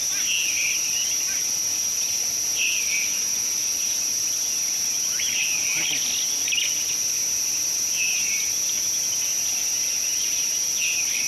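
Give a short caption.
Steady high-pitched insect chorus, like crickets, with many short bird chirps and calls scattered throughout.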